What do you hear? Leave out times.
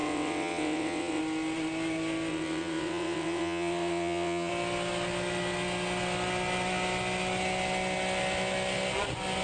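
In-cabin sound of a BMW Z4 M Coupe race car's 3.2-litre straight-six running hard at speed.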